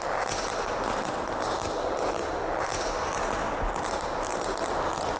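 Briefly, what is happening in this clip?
Fire burning, with irregular sharp crackles and pops over a steady rushing noise.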